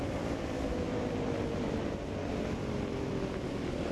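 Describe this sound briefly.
Yamaha Raptor 700R ATV's single-cylinder four-stroke engine running under load at road speed, its pitch rising and falling with the throttle, with a few drops in pitch along the way.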